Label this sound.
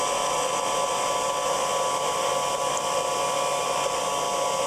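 electric blower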